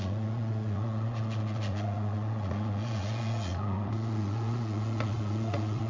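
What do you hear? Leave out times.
A steady low electrical hum from the kitchen's electric hob, with faint scraping and a few light clicks as a spatula lifts a thin chickpea-flour pancake from the pan onto a plate.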